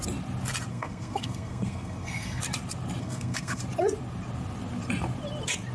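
A knife cutting raw jackfruit on a stainless steel plate: irregular sharp clicks and scrapes as the blade meets the metal, over a steady low hum. A brief squeak sounds about three and a half seconds in.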